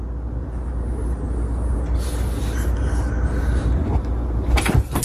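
A steady low rumble, with a few sharp clicks near the end.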